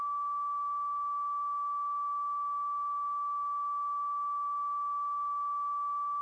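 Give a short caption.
Television test tone broadcast with a colour-bar test card at the close of transmission.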